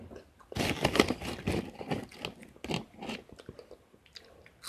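A person chewing crunchy corn-and-potato snack fries (Chester's Flamin' Hot Fries) close to the microphone: a quick run of crisp crunches that tails off into a few faint ones after about three and a half seconds.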